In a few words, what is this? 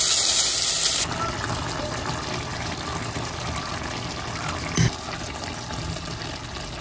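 simmering pot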